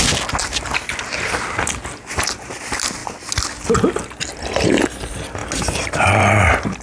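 People eating at a table: chewing and mouth smacking, with chopsticks clicking against dishes and a sip from a cup. Near the end there is a short, louder voice-like sound from one of the eaters.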